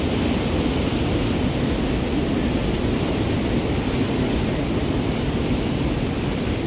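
Merced River rushing through its rocky gorge below the trail: a loud, steady roar of whitewater.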